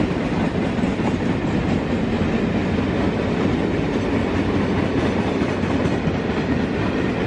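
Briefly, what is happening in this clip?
Freight train of empty steel flat wagons rolling past at a steady pace.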